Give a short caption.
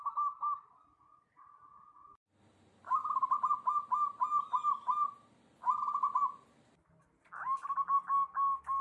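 Zebra doves (perkutut) cooing.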